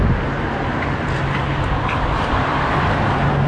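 Steady outdoor background noise with a low hum and a few faint clicks between about one and two seconds in.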